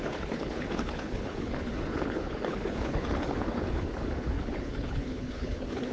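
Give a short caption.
Wind buffeting the microphone of a camera riding along on a mountain bike, a dense low rumble.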